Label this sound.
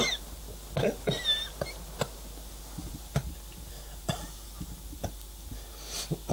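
cough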